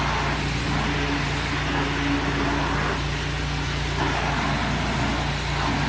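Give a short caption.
A motor running steadily with a constant low hum, with irregular patches of hissing noise over it.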